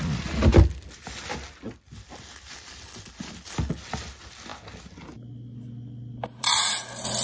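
Plastic wrap crinkling and a cardboard box scraping as a plastic rice dispenser is lifted out, with a thump about a second in. Then, with a low hum in the background, rice pours from the dispenser into its cup when the button is pressed, a loud rush near the end.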